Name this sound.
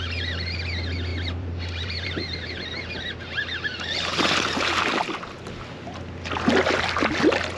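fish splash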